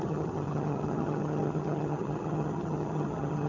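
Cabin noise of a propeller aircraft in flight, heard from inside: a steady drone with a low engine and propeller hum.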